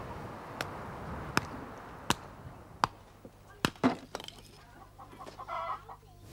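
Axe chopping wood: sharp knocks in a steady rhythm, about one every three-quarters of a second, then a short pitched call near the end.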